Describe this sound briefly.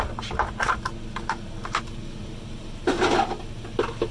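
Hard plastic parts of a Henry vacuum cleaner's housing knocking and clicking as they are pulled apart and handled.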